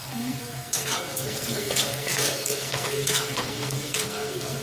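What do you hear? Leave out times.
A ground paste sizzling as it hits hot oil in a kadai and is stirred with a spatula.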